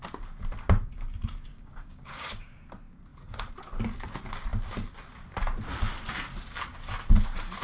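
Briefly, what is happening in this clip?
Foil wrappers of Upper Deck Series 1 hockey card packs being torn open and crinkled while the cards are handled, in long stretches of rustling and small clicks. Two sharp knocks stand out.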